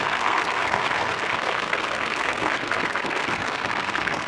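Arena audience applauding steadily as a skater is introduced onto the ice.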